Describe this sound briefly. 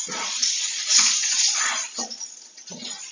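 Vegan burger patty sizzling in a stainless steel frying pan.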